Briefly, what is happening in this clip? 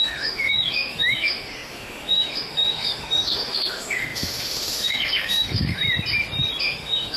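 Several songbirds chirping and singing, with repeated runs of quick, high, even notes and scattered short trills, over a faint steady wash of calm sea water.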